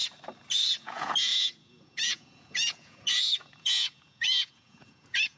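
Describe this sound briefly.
Baby macaque crying.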